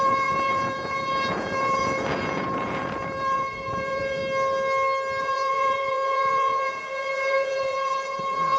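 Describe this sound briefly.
An outdoor civil-defense (storm warning) siren sounds very close by, holding one steady, loud tone.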